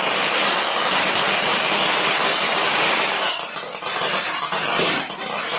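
Fireworks burning in the street, a dense steady crackling hiss. It eases about three seconds in, leaving lighter crackle with a few separate bangs.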